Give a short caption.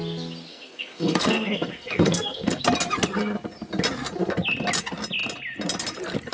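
Miniature hand pump being worked by its lever, giving rapid, irregular plastic clicks and knocks with a few short squeaks.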